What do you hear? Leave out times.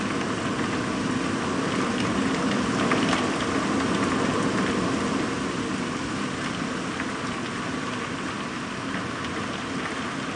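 Heavy rain falling steadily.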